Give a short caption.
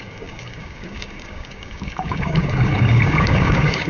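A scuba diver breathing through a regulator underwater, faint.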